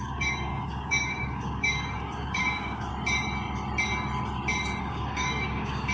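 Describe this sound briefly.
GE 44-ton center-cab diesel-electric switcher running and rolling slowly along the track, its diesel drone growing steadily louder as it comes closer. A bell rings in regular strikes the whole time.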